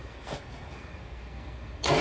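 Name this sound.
rifle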